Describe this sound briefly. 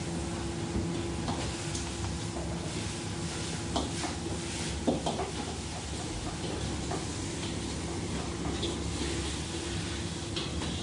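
Gas wok burner running with a steady rushing noise under a stir-fry sizzling in the wok. A metal ladle clanks and scrapes against the wok now and then.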